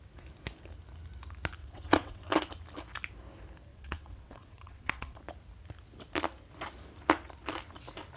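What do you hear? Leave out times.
Close-miked eating sounds: wet chewing and small mouth clicks.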